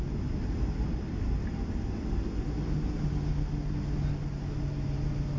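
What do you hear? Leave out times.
Cabin noise inside a Boeing 757-200 rolling down the runway after touchdown: a steady, loud low rumble of engines, wheels and air rush past the fuselage.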